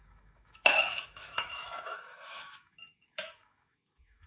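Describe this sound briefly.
Metal spatula scraping fried potatoes out of a stainless steel pot onto a wooden board.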